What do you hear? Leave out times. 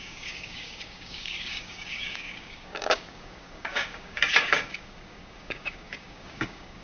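An aluminium mounting bar being handled and set in place on a rooftop tent's aluminium diamond-plate base.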